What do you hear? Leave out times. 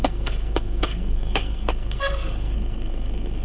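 Steady low rumble of a car's cabin on the move, with scattered light clicks and taps from small things being handled.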